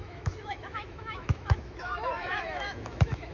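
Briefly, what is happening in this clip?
A volleyball being struck by hands in a beach volleyball rally.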